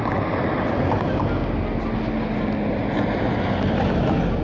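A car driving past close by on the road, its engine and tyre noise swelling to a peak about four seconds in and then falling away.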